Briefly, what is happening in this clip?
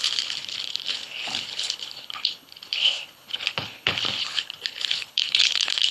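A plastic margarine sachet crinkling and crackling as it is handled and squeezed, pressing margarine out onto flour. Irregular crackles come in louder spells.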